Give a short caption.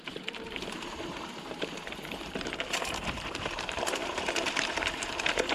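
Mountain bike in motion over a rough track: a steady noise of tyres on the ground, with many sharp rattles and clicks from the bike, and a low rumble that comes and goes.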